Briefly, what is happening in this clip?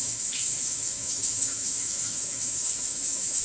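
Shower water running: a steady hiss of spray.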